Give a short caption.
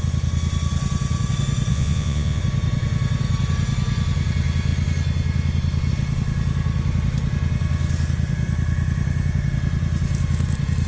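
Quad (ATV) engine running steadily close by, with a low engine note and a whine over it.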